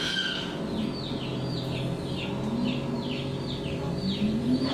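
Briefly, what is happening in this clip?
Background animal calls.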